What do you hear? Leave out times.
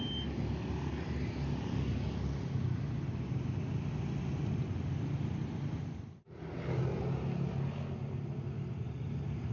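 Steady traffic of motorcycles and cars driving past, a mix of small engines and tyre noise.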